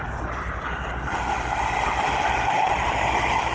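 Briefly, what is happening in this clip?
Crowd noise in a sports hall.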